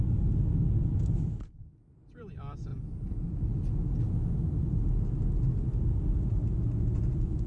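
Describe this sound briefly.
Steady low road and engine rumble inside the cabin of a 2018 Kia Optima LX.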